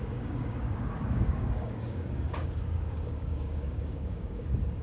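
Low, steady rumble of city street traffic, a vehicle engine running close by, with a single short click about two seconds in.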